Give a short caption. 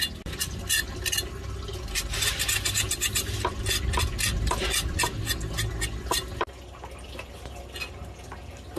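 A utensil working quickly against a bowl or pot, as in stirring or beating.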